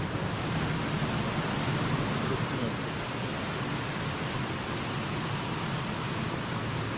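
Water jets splashing into an indoor spa pool: a steady rushing noise.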